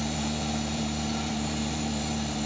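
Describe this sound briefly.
Steady machine hum with several fixed low tones, the loudest sound throughout, over which the hissing crackle of a stick-welding arc burning a 7018 electrode comes and goes.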